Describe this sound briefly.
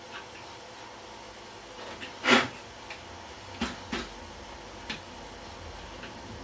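Scattered clicks and small knocks of a screwdriver working on the plastic case of an HP dv9000 laptop, about ten in all.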